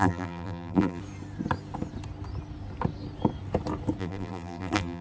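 Short plastic clicks and knocks, a dozen or so at uneven intervals, as a travel trailer's outdoor shower head and hose are stowed in their compartment and the hinged plastic hatch door is swung shut and latched. A steady low hum runs underneath.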